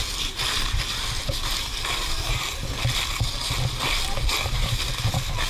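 Footsteps rustling and crunching through dry leaf litter and twigs, with irregular soft thumps and the handling noise of a handheld camera, over a steady hiss.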